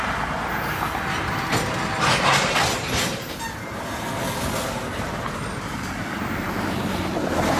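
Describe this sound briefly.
Freight train's tank cars rolling past: a steady rumble of steel wheels on rail, broken by irregular clicks and clanks as wheels pass over rail joints.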